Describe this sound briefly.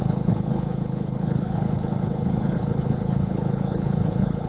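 TVS XL 100 moped's single-cylinder four-stroke engine running steadily while riding on a gravel road.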